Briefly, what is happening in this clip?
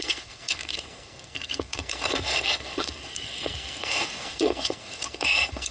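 Knife sawing through a grilled steak on a wooden cutting board.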